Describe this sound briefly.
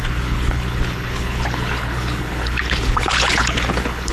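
Kayak paddle strokes.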